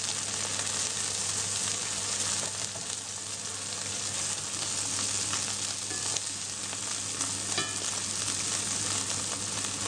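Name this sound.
frying steak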